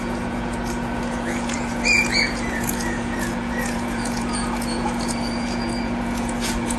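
Pomsky puppy giving a few short, high squeaks about one and a half seconds in, with a couple of fainter ones just after, over a steady low hum.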